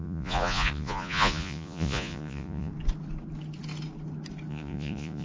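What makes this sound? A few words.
water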